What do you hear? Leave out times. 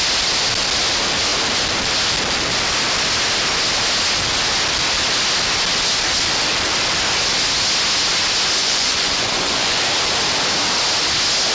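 Loud, steady wind noise on the microphone of a motorcycle riding at highway speed: an even hiss that covers any engine note.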